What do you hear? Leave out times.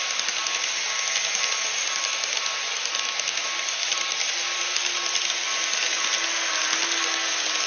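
Model railway level-crossing warning sound beeping in a steady repeated pattern.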